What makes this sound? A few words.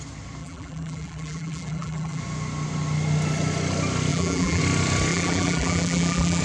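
vehicle engine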